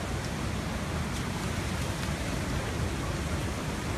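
Swollen Tanaro river in flood: a steady, unbroken rush of fast-moving floodwater pouring through the street.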